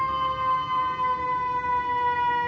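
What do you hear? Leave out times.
Fire truck siren sounding one long tone that slowly falls in pitch.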